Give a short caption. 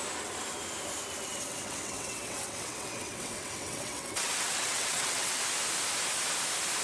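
F/A-18 jet engines running at high power on a carrier flight deck, a loud steady roar.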